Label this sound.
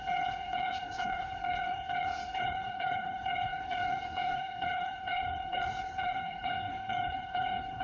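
crossing bell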